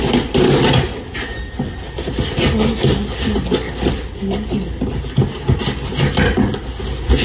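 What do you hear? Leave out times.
A box cutter slicing along the packing tape on a cardboard shipping box: irregular scraping and crackling strokes, with a few sharper scrapes and knocks as the cardboard is handled.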